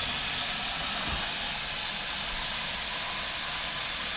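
Chopped onion frying in olive oil in a pan, a steady sizzling hiss.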